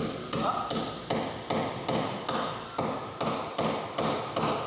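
Hand hammer driving a nail into a wall, steady repeated blows about two and a half to three a second, each with a brief ring.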